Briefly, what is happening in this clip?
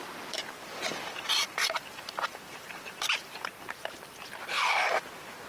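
A metal fork clinking and scraping in a small camp pot while a man eats.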